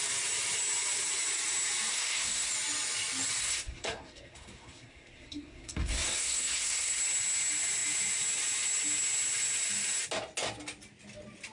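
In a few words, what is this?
power drill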